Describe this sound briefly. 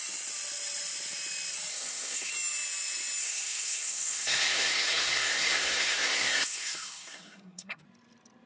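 Angle grinder grinding a cast-iron pipe end cap held in a vise.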